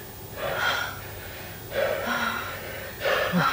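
A woman panting: three faint breathy gasps about a second apart, the later ones with a little voice in them.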